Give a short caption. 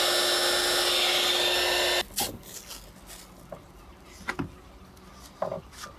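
Electric heat gun running, a steady blowing hiss with a motor whine, as it shrinks heat-shrink tubing over a soldered wire joint.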